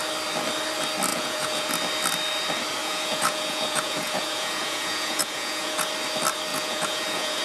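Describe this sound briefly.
Electric hand mixer running steadily at high speed in a stainless-steel bowl, whipping heavy cream that is close to stiff peaks, with frequent sharp clicks as the beaters knock against the bowl.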